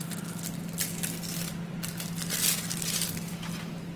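A plastic ketchup packet being torn open and handled: crinkling and tearing in irregular bursts, with a sharp click near the end.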